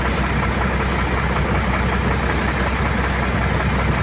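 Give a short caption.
Air compressor running steadily while supplying an air hose for spray painting: a constant low hum under an even hiss.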